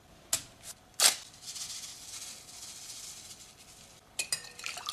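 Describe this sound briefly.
Wire whisk clinking rapidly against a glass mixing bowl while beating milk, egg and yeast.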